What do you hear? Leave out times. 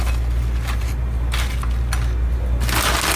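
A few light clicks as crackers are set on a plate.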